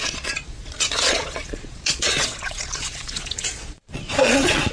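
A metal spatula stirring and scraping in a black iron kadai of fish curry, with a few sharp metallic clinks.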